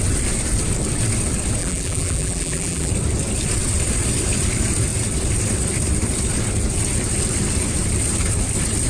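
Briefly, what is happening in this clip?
Steady rush and gush of water stirred up between a large tanker barge and the lock wall as the vessel moves slowly past, over a low even rumble. A steady high hiss runs above it throughout.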